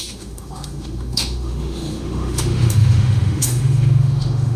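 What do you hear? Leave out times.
Close-up wet chewing, lip smacks and finger-sucking as a person eats fried rat meat by hand, with scattered small clicks.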